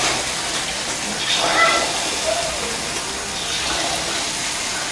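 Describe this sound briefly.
Rice-flour batter frying in small bánh khọt pans over kerosene stoves: a steady sizzling hiss, with faint voices and occasional light clicks of a ladle and tongs.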